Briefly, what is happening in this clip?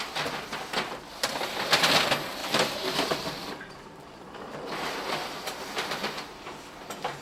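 Metal PC chassis rattling and clicking as it rolls along an assembly-line roller conveyor, in two spells of clatter.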